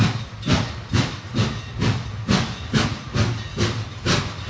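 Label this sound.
steam locomotive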